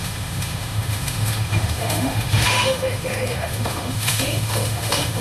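Cooked rice sizzling in hot oil in a wok, with a spatula scraping and knocking against the pan as it is stirred. A steady low hum runs underneath.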